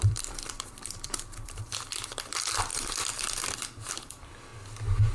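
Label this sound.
card pack wrapper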